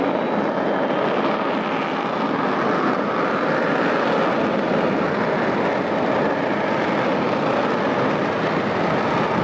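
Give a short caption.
Twin jet engines of a MiG-29 fighter running steadily at high power while the jet stands on the runway, an engine run-up before the takeoff roll.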